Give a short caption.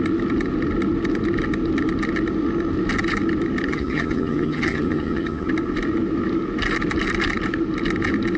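Steady rumble of wind and road noise on a bicycle-mounted camera during a road-bike ride on city streets, with frequent small clicks and rattles throughout.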